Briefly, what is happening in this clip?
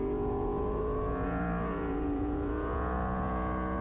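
Sport motorcycle engine pulling hard through the gears, its pitch climbing and dropping back at each shift several times, over a steady rush of wind on the microphone at speed.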